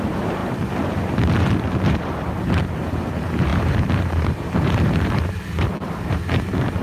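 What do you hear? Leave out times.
Snowmobile engine running steadily as the sled travels along the trail, with heavy wind noise on the phone's microphone.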